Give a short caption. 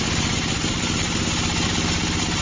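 Band sawmill running steadily through a cut in a big hardwood log: an even machine drone from the mill's drive, with the hiss of the band blade in the wood.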